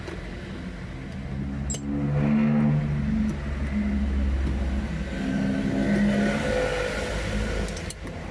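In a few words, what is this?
car engine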